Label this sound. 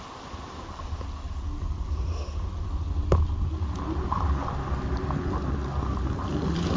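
scooter ride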